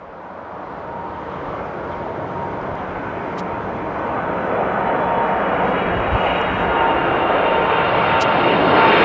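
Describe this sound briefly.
Jet airliner flying past at low altitude.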